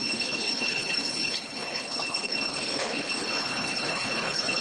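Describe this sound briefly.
Steady high-pitched drone of insects, several shrill tones held without a break, over a soft outdoor hiss.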